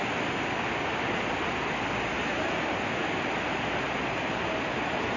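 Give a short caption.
Floodwater of the swollen Swat River rushing past, a steady rush of fast muddy water.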